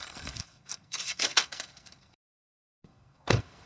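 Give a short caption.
Crackling and rustling with a cluster of sharp clicks.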